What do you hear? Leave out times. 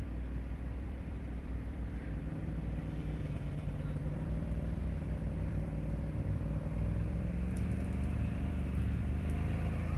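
GAZ-66 truck's engine running steadily as the truck wades slowly through swamp water, getting gradually louder as it comes closer.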